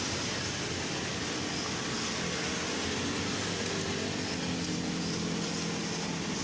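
Steady low rumble of vehicle engine and traffic noise. About two and a half seconds in, a droning engine tone comes in over it.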